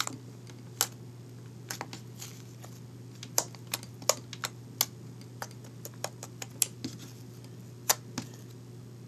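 Fluffy slime being poked and squeezed by fingers, giving irregular small sharp clicks and pops, a dozen or more scattered through, over a steady low hum.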